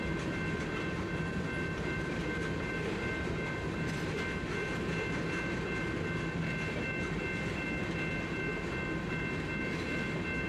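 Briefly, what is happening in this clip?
Long freight train of tank cars rolling steadily past, its wheels clicking and clacking over the rail joints and the crossing. Above the rumble runs a steady high-pitched ringing of several held tones.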